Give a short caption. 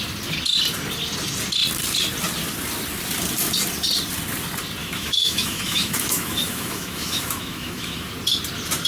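Bengalese finches (society finches) giving short, high chirps at irregular intervals.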